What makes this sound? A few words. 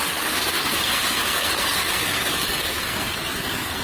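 ocean waves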